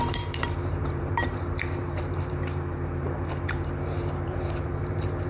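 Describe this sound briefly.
Close-up eating sounds: chewing of instant noodles and meatballs.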